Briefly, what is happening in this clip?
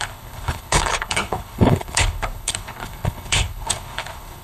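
Wire cutters snipping bare copper wire into short pieces.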